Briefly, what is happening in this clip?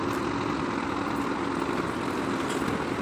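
A handheld power tool whines, its pitch rising and falling. After an abrupt cut there is a diesel truck engine idling steadily.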